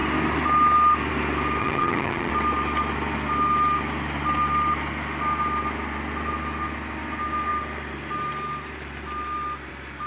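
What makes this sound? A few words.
snow groomer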